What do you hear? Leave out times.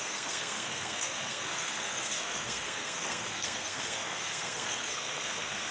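Steady rain falling: an even, unbroken hiss with a few sharper drop ticks now and then.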